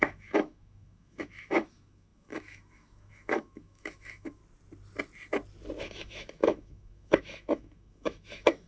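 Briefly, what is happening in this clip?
Knife chopping food on a cutting board.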